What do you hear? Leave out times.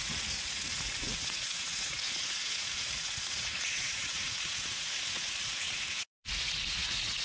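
Food frying in a pan over a campfire.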